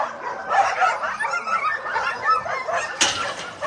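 A group of dogs making many short, high-pitched calls that overlap one another, with a brief clatter about three seconds in.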